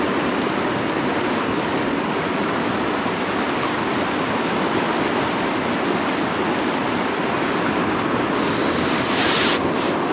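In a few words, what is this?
river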